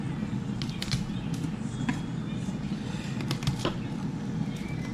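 A handful of light, irregular taps of a kitchen knife on a wooden cutting board as garlic cloves are crushed and cut, over a low steady hum.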